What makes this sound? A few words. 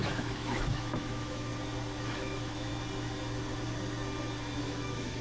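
machine hum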